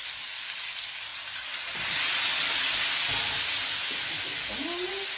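Pasta and guanciale frying in an aluminium pan, sizzling steadily. About two seconds in, pasta cooking water is added and the sizzle jumps louder and hissier as the water boils off into steam.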